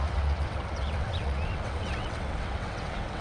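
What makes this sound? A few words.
diesel locomotive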